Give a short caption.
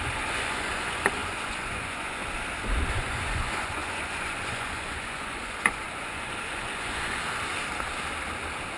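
Whitewater rapids rushing steadily around a kayak.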